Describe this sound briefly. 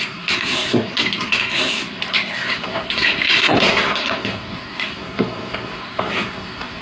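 Aerosol spray paint can hissing in repeated bursts as white paint is misted onto a ceiling, with three longer sprays and several short ones.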